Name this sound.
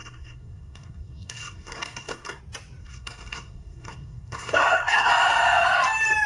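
rooster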